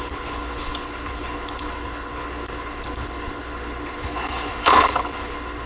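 A few light clicks from a computer mouse and keyboard over a steady room hum, with one louder sharp knock about five seconds in.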